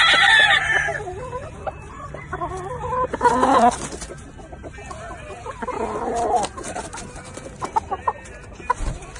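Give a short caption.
Gamecock roosters crowing.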